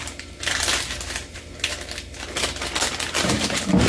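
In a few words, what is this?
plastic bag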